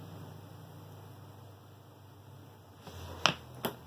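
Mostly quiet room tone; near the end a brief soft rush of noise, then two sharp clicks a fraction of a second apart.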